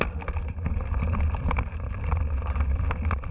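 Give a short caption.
Mountain bike rattling and jolting over a rocky dirt trail, heard through a camera mounted on its handlebar: a steady low rumble of wind buffeting the microphone, with frequent clicks and knocks from the bike over the stones.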